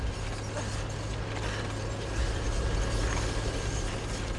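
Steady low rumble with mechanical rattling and faint clicks over it.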